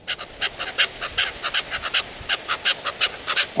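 Small birds giving a fast run of short, sharp alarm calls, about six a second, scolding a Pallas's cat: they're really telling him off.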